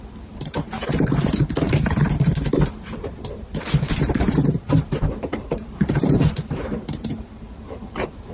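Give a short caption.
Typing on a computer keyboard in short bursts of keystrokes with brief pauses between.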